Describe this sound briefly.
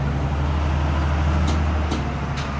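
Heavy diesel construction machinery, a tracked excavator and a wheel loader, running with a steady low engine drone, punctuated by many sharp metallic knocks and clanks.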